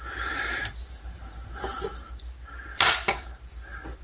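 Two sharp metallic clicks about three seconds in, a third of a second apart, from a partly disassembled titanium folding knife being handled as its blade is swung open, after a second of faint handling sounds.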